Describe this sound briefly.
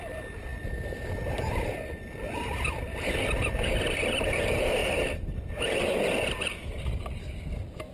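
Axial Wraith RC rock crawler's 27-turn brushed motor and geared drivetrain whirring in short, uneven bursts as it climbs over boulders, with scattered knocks and scrapes of its tyres and chassis against the rock.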